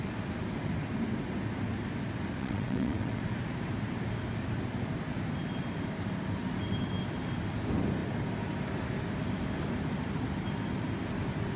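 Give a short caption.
Steady mechanical hum and rumble of an automatic fresh pho noodle production line running, its motors driving the mesh conveyor belts and rollers.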